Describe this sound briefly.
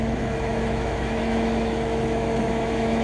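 Fire truck's engine running at a steady speed, a constant even drone.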